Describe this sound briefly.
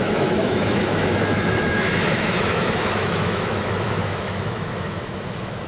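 Former ÖBB class 2143 diesel locomotive hauling a train of old passenger coaches past: its low engine running grows louder as it comes up and passes.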